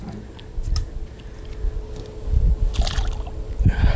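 Water splashing and sloshing as a caught snook is let go over the side of a boat, with a few low handling thumps.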